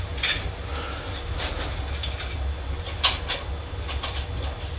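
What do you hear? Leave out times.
Scattered faint clicks and taps of small hardware being handled as a 3D printer's support brace is fitted with its screw and washer, over a steady low hum.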